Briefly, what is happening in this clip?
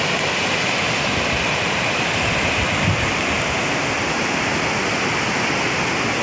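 Brown river water rushing and splashing over flat granite rock slabs and low cascades, a steady rush with no break.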